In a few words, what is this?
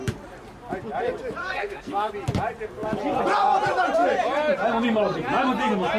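voices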